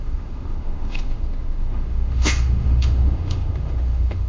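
Close-miked chewing and wet mouth smacks of people eating boiled quail eggs and rice, with a few sharp clicks, the loudest about two and a half seconds in, over a steady low hum.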